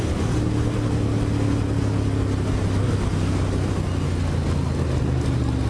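Sport motorcycle's engine running steadily at cruising speed, heard from the rider's seat, with wind rushing over the camera microphone.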